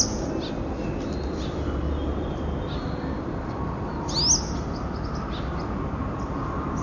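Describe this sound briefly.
Male olive-backed sunbird singing.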